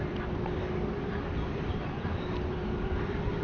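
A distant engine's steady low rumble with a faint constant hum.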